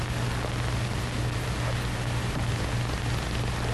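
Low steady hum with a faint hiss: the background noise of an old television soundtrack during a pause, with a few faint ticks.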